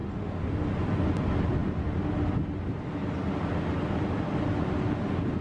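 Strong wind buffeting the microphone at sea in heavy weather, over a deep continuous rumble with a faint steady hum underneath.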